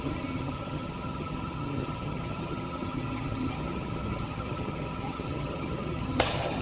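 Steady low rumble and hum of the badminton hall. About six seconds in, a badminton racket strikes the shuttlecock with one sharp crack.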